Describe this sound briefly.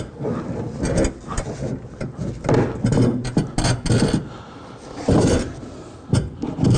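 Duracell dual-purpose AGM car battery being lowered into a battery tray and shifted into position by hand: a series of irregular knocks, clunks and scrapes of the battery case against the tray.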